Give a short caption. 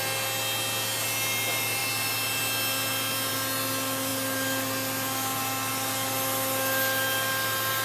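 Circular saw blade of an automated timber-cutting machine running and sawing through a timber beam: a steady machine hum and whine under continuous sawing noise.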